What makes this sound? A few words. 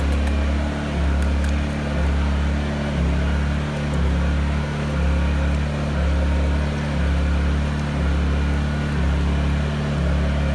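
motor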